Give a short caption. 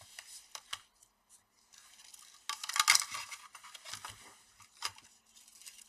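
Gloved hands handling a laptop motherboard and its plastic bottom case while fitting the board back in: scattered light clicks and taps.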